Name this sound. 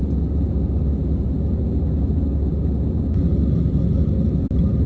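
airliner cabin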